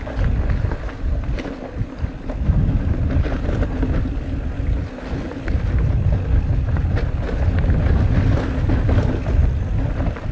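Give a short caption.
Mountain bike riding down a dirt trail: tyre noise with the bike rattling and clicking over roots and rocks, starting suddenly after a brief silence.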